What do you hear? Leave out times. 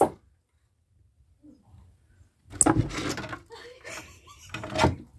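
Knocking and scraping against wooden beams in several short, sharp bursts.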